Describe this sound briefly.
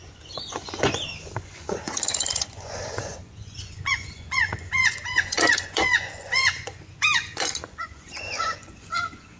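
Ratcheting ring spanner clicking in quick runs of strokes as a fitting on a small motorcycle engine's cylinder head is turned.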